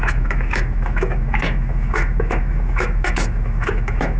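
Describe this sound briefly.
Tarot cards being handled and laid down on a table: a string of soft, irregular clicks and taps, over a steady low hum.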